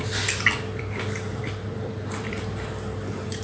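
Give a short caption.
A person eating rice and mustard greens with the fingers: soft chewing and wet mouth sounds with a few small clicks, over a steady low hum.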